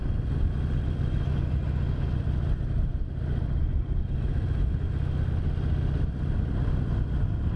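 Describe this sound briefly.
Harley-Davidson XL883C Sportster's air-cooled 883 cc V-twin running on its standard exhaust pipes while the bike cruises, a steady low engine note with road noise.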